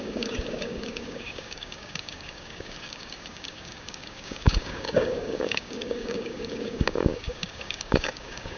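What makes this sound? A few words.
water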